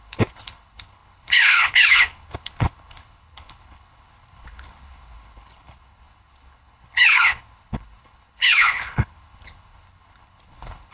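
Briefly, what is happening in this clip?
Jackdaw calling.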